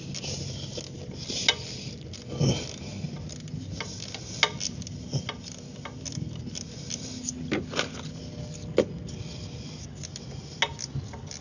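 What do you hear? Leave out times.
Scattered small clicks, taps and light scrapes of hand tools and metal parts being handled, a dozen or so at uneven intervals with quiet between.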